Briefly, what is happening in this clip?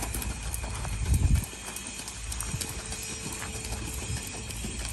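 Hoofbeats of a ridden horse moving over a sand arena, a run of soft irregular strikes.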